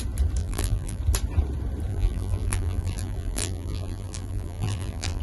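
Wood fire crackling and popping with irregular sharp snaps over a low steady rumble.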